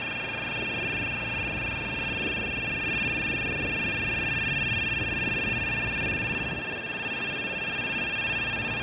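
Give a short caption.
A level crossing warning alarm sounding in steady high tones, a poor-sounding single alarm at a crossing whose road lights are faulting.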